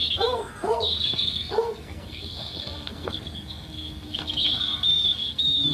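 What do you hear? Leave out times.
A pack of hounds baying and yelping.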